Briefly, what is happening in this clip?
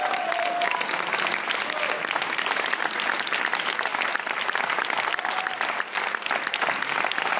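A large theatre audience applauding steadily. The dense clapping goes on without a break, with a few voices calling out in the crowd now and then.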